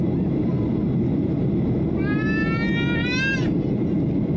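Steady low rumble of airliner cabin noise, engines and airflow, during the climb after takeoff. About two seconds in, a short high-pitched cry rises in pitch for about a second and a half.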